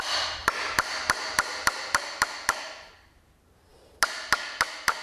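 Wooden-handled claw hammer tapping a nail into wood at an angle (toenailing): quick, even strikes about three a second, each with a metallic ring. The strikes stop for about a second midway, then start again.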